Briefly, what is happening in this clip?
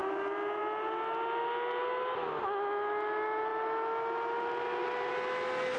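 Porsche 992 GT3's naturally aspirated flat-six accelerating hard through an aftermarket stainless valved exhaust with the valves open and 200-cell headers, a high-pitched wail.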